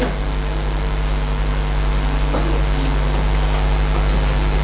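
Steady low electrical hum, with a faint click about a quarter second in and another past two and a half seconds.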